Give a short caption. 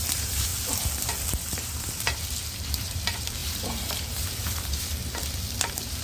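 Food frying in a pan: a steady sizzle over a low rumble.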